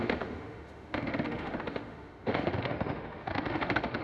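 Aerial fireworks display: four rattling volleys of rapid bangs and crackles in quick succession, each about a second long.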